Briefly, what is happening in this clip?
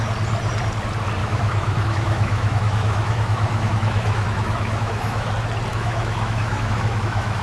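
Shallow stream flowing over riffles, a steady rushing of water, with a steady low hum under it and a few faint high chirps.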